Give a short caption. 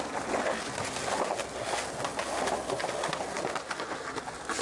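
Skateboard wheels rolling over concrete, broken by many sharp clacks of the board hitting the ground.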